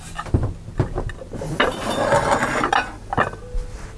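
Footsteps on a wooden floor with scattered knocks and light clinks as Bunzlau Castle stoneware dishes are handled and set down, and a brief rustle about two seconds in.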